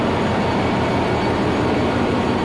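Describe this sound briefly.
Container ship's engine room machinery running at sea: a loud, steady din of diesel engines and auxiliary plant, with a fast even beat and a steady high whine. This is the normal sound of the plant in operation.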